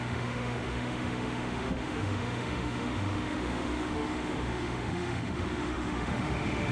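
Engine of a Maruyama self-propelled boom sprayer running steadily as the machine drives along the soybean rows spraying herbicide.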